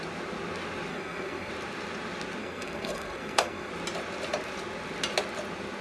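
Coal forge fire burning with a steady hiss and crackle while the coals are stirred with a poker, with a few sharp clicks of metal on coal, the loudest about three and a half seconds in.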